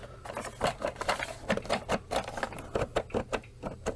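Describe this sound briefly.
Plastic case of a Panasonic RF-2400 portable radio being handled and its halves pressed together: a run of irregular plastic clicks and light knocks, a few of them sharper than the rest.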